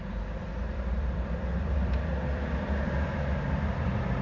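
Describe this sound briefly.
Road traffic at an intersection.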